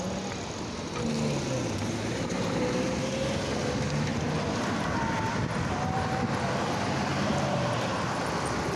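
Road traffic, cars passing on the road alongside, mixed with a steady rush of noise from riding along, with a few faint wavering engine tones drifting in and out.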